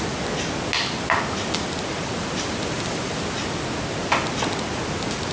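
Sharp switch clicks as the light kit on a Hampton Bay Renwick ceiling fan is switched off, two of them close together about a second in and a softer one later. Under them is the steady quiet sound of the fan running on low speed.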